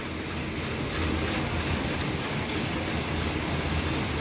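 Power looms running in a weaving shed: a steady, dense mechanical clatter with a low hum underneath.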